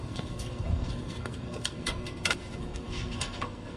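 Hands and shoes on the rungs of a caged steel ladder during a climb, giving light clanks and taps, some with a short metallic ring, over a steady low hum.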